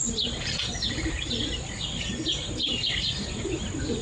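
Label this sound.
birds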